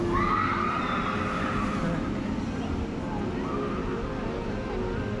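Steel roller coaster train running along its track: a steady low rumble, with a rising-then-falling whine from about half a second to two seconds in.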